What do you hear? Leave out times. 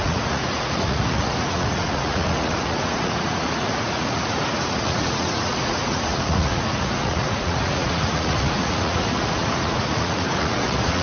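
Wind rushing over the microphone.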